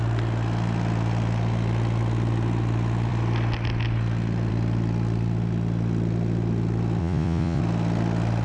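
International Harvester tractor engine running steadily at working speed while mowing hay. It cuts off suddenly near the end.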